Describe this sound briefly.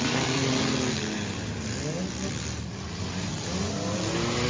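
Several compact demolition-derby cars' engines revving up and down together as they drive and spin in the mud, with scattered sharp crashes of cars hitting each other.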